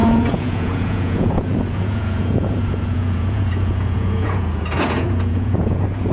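Caterpillar 966D wheel loader's six-cylinder diesel engine running steadily under load while its steel bucket works against a large stone block. A short squeal comes at the start, and a brief scrape about four and a half seconds in.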